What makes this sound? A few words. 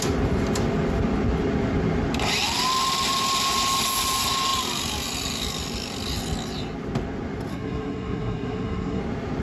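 power tool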